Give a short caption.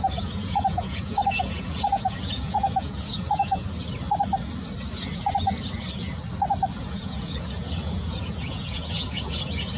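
Lesser coucal calling.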